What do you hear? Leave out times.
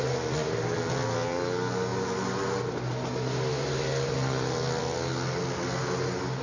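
Motorcycle engines running hard as riders circle the wooden wall of a well-of-death pit, the engine note wavering up and down as they go round. Loud and steady throughout.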